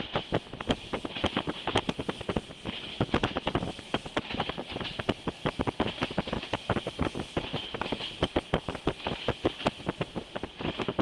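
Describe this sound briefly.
Passenger train running at speed, heard from inside a carriage: wheels clattering over the track in dense rapid clicks over a steady rushing hiss.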